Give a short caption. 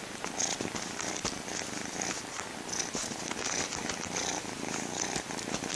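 Domestic cat purring close to the microphone.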